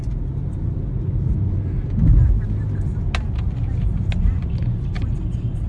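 Car cabin noise while driving: a steady low rumble of road and engine, with a brief louder swell about two seconds in and a few sharp clicks.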